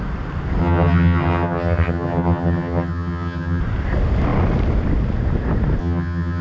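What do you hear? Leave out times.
Airflow buffeting a helmet camera's microphone during parachute canopy flight.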